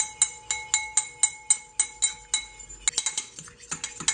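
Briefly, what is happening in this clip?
Metal fork beating an egg in a ceramic bowl.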